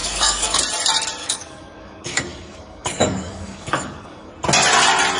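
Three-bowl packing machine running: small metal parts clatter and jangle down the feed chute into the film bag in two bursts, the first at the start and the second about four and a half seconds in, with single sharp mechanical clacks from the machine in between.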